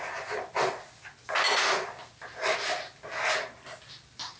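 A hand scraper dragging wet white porcelain clay along the inside of a plastic basin: about five rough scraping strokes roughly a second apart, the loudest about one and a half seconds in, growing fainter near the end. The clay is being gathered out of the basin after levigation.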